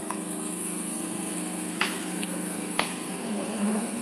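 Diesel engine running steadily, a constant hum under a steady high hiss, with two sharp knocks about a second apart in the middle.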